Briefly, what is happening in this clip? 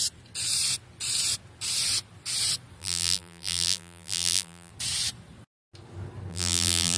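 Aerosol spray-paint can hissing as black paint is sprayed onto a plastic planter.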